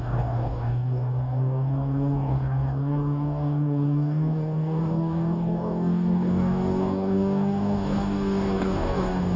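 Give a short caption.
Car engine heard from inside the cabin while lapping a circuit.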